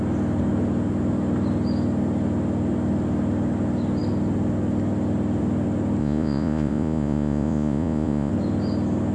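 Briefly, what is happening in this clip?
A steady low motor hum, even in level throughout.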